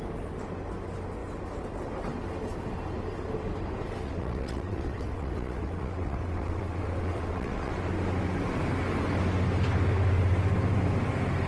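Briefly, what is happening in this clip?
Stainless-steel streamlined passenger cars rolling past close by, their steel wheels rumbling steadily on the rails with scattered clicks.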